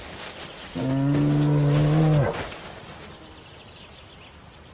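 Brown bear cub giving one drawn-out, low bawl about a second and a half long, its pitch steady and then dropping as it ends. Before it, in the first second, there is crackling from the needles and twigs of the anthill the cub is digging at.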